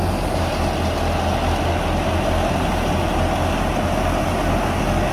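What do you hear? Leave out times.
Wheat thresher driven off the PTO of a Ghazi tractor, running steadily under load while sheaves are fed in: the tractor's diesel engine hums low and constant under the threshing drum and fan's continuous rushing noise.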